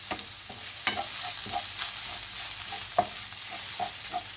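Onions and ginger-garlic paste sizzling in hot oil in a pan while a spatula stirs them, with scattered scrapes and taps against the pan. One sharper knock comes about three seconds in.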